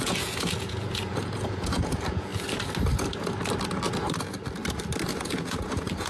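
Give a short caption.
Irregular clicks, knocks and rustling of hands working electrical wiring and cable connectors loose inside a sheet-metal electrical box, with a few low thuds.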